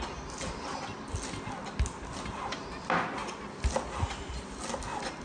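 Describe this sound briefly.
Kitchen knife chopping centella leaves on a plastic cutting board: irregular taps of the blade on the board.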